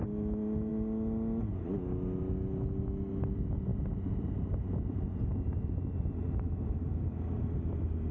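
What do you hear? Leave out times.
Triumph Speed Triple's three-cylinder engine under way.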